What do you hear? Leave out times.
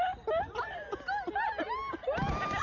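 Short excited human cries and laughter.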